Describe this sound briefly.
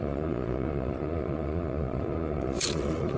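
Steady low outdoor rumble.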